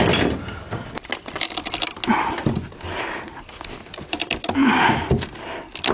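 Hand tools working old wooden roof boards and nails loose: irregular sharp knocks and clicks, a hard knock just after the start, with scraping and creaking of wood in between.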